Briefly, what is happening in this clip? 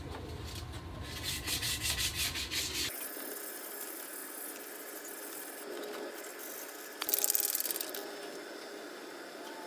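Hand sanding with 220-grit sandpaper on the red-painted hood of a 1958 Johnson Sea Horse outboard, in short spells of quick back-and-forth scratchy strokes: a light sanding between coats to smooth the first coat of paint.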